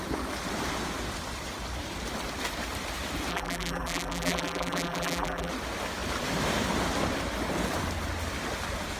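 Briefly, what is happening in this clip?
Small Adriatic waves lapping and splashing against a rocky shore and seawall, a steady wash of surf with a low wind rumble underneath.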